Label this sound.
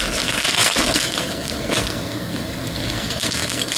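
card pack wrapper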